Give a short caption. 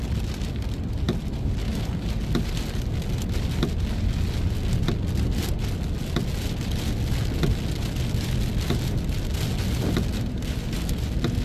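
Heavy rain hitting a car, with many scattered drop ticks over a steady low rumble.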